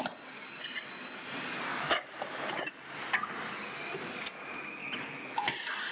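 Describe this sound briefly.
Lusso LRT 65x65 automatic screen printing machine running its print cycle.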